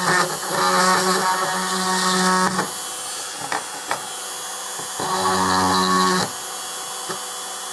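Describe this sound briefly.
Handheld rotary mini drill with a fine bit grinding into the metal rivet of a die-cast model car's chassis, drilling it out. A steady motor whine that comes in three stretches, easing off in between.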